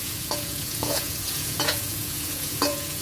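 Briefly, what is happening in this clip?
Shrimp, Chinese sausage, garlic and onions sizzling in hot oil in a stainless steel wok.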